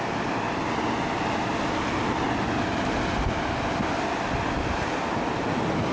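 Steady wind noise on the camera microphone of a rider hanging high under a parasail, with a couple of small bumps a little after halfway.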